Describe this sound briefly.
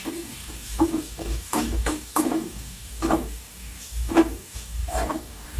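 Spatula stirring grated raw mango and onions in a nonstick kadai: irregular scraping strokes against the pan.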